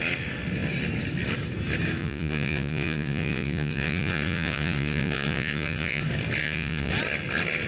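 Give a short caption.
Several ATV engines running together over a steady low drone, with frequent short throttle blips and revs from nearby quads.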